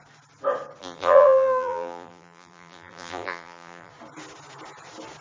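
A dog barks twice about half a second in: a short bark, then a louder, longer yelping bark that falls slightly in pitch. Near the end a wooden spatula starts stirring the frying bitter gourd slices in the pan with a soft scraping.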